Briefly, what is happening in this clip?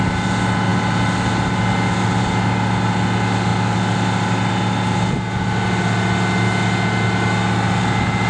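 Aerial ladder fire truck's engine running steadily to drive the ladder hydraulics as the ladder is raised and extended, a low drone with a steady high whine above it.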